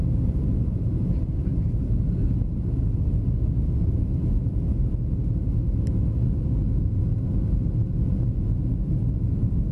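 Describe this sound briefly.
Steady cabin noise of a Boeing 737-700 in flight, heard from a window seat over the wing: a deep rush of airflow and the CFM56 turbofan engines, with a faint steady hum running through it.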